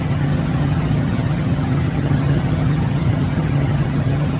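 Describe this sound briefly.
Steady low mechanical hum of a running motor or machine, unchanging throughout.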